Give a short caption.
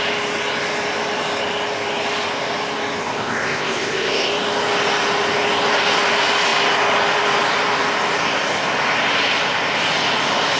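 Boeing 737 airliner's turbines running on the stand with a loud, steady whine and rush.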